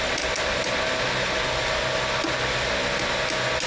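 About eight small, sharp metallic clicks and ticks, scattered unevenly, as snap-ring pliers grip and work a C-clip (circlip) off a shaft of an E153 transaxle. A faint steady hum runs underneath.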